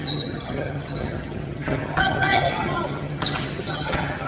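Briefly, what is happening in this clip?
A basketball being dribbled on a hardwood gym floor during play, a run of sharp bounces, with voices of players and onlookers in the background in the large gym.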